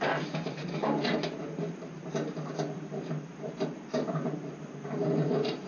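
Small metal throttle-cable fittings being handled and fitted by hand, making irregular light clicks and knocks, the sharpest about a second in.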